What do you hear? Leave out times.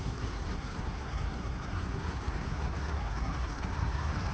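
Eggy bread frying in a pan on a portable gas stove.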